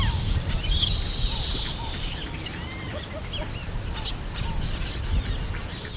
Angostura-San Sebastián, San Zenón, Magdalena, Colombia - Ciénaga San Zenón
Una angosta carretera de tierra en medio de la ciénaga de San Zenón, poblada por pájaros y otras especies aacuáticas.